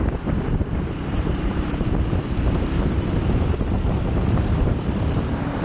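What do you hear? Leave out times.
Motorbike running on the road.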